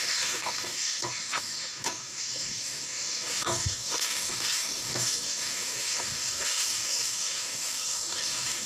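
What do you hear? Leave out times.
Metal spoon stirring and scraping native chicken pieces in an aluminium pot.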